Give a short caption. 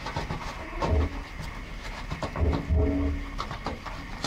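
Ginger domestic cat giving several short, quiet chirping meows while begging for food, with light clicks and taps between the calls.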